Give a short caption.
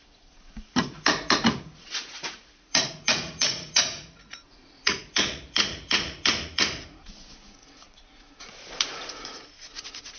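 Sharp metal-on-metal strikes of a hammer driving a screwdriver against rusted metal on an old drum brake shoe held in a vise.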